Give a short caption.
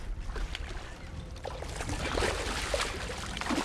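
A hooked king salmon thrashing and splashing at the water's surface beside the boat as it is brought to the landing net.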